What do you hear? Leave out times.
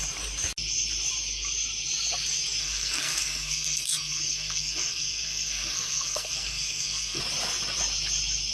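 Steady, high-pitched chorus of insects.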